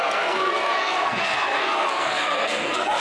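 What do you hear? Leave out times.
Basketball game in a gymnasium: a ball bouncing on the hardwood floor amid a steady din of crowd and player voices, with occasional shouts echoing in the hall.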